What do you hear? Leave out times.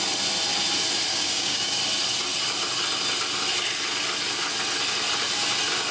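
Pillar drill running, its twist bit cutting a pilot hole into a clamped metal workpiece: a steady machine whir with a hiss of cutting.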